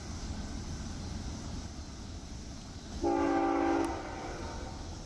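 Diesel locomotive air horn on an approaching BNSF GE ES44DC: one short blast of several notes sounding together, lasting under a second, about three seconds in, over a steady low rumble.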